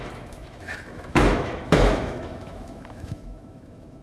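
Range oven door clunking twice, about half a second apart, as it is moved on its hinges, each knock of metal and glass ringing briefly.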